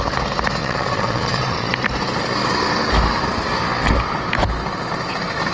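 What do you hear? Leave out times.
Several Vespa scooters' engines running together as a group rides in close formation, heard from a scooter on the move, with irregular low thumps of wind buffeting the microphone.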